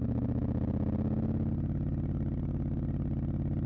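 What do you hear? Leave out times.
Triumph Scrambler 1200 XC's 1200 cc parallel-twin engine running under way, heard from the rider's seat. The note is steady.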